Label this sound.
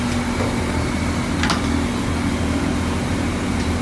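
machine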